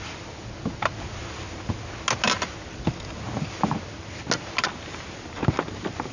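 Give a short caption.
Scattered, irregular small clicks and knocks.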